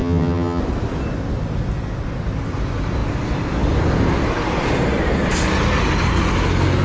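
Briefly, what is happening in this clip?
Road traffic with a tour coach's engine running close by and cars passing.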